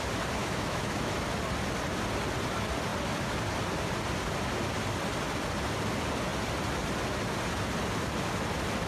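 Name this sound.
river rapid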